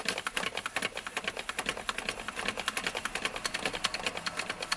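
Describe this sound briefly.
A Showa-era Nintendo horse-racing game being cranked by hand: the plastic crank mechanism and track clatter in a rapid run of clicks as the horses are driven down their lanes.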